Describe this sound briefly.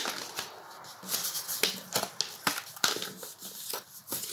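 Sheets of coloured paper rustling and crackling as they are folded accordion-style and the creases are pressed flat by hand, in irregular bursts with a few short pauses.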